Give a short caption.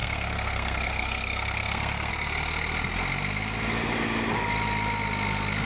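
Diesel engines of a JCB 3DX backhoe loader and a tractor running under load, as the loader pushes a soil-laden tractor trolley that is stuck in soft ground.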